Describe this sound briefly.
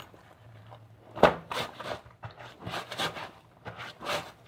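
Water splashing and sloshing in irregular bursts as clothes are washed in water, with short pauses between clusters.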